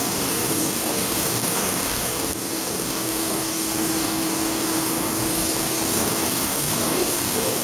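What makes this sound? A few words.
subway train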